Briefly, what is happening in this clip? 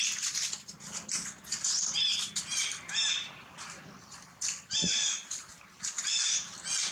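Small birds chirping, faint.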